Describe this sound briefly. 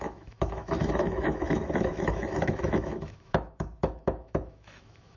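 Black peppercorns being crushed with a pestle in a stone mortar.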